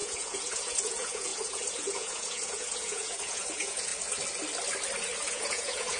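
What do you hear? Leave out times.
Water pouring from a pipe into a koi pond, splashing steadily.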